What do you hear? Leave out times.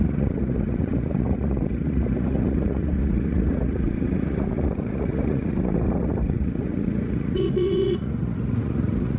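Motorcycle engine running at a steady pace while riding.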